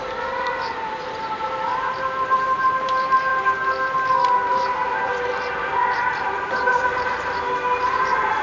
L'Aquila, Centro comm. L'Aquilone - 2017-06-08 03-L'Aquilone